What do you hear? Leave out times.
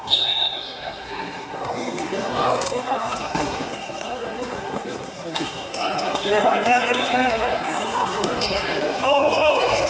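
A handball bouncing on a sports-hall floor during play, under loud shouting from players and spectators, echoing in the large hall.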